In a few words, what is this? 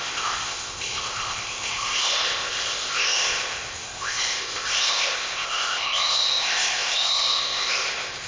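RC car motor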